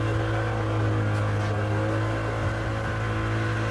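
Passenger tour boat's engine running steadily under way: an even low drone with steady tones above it.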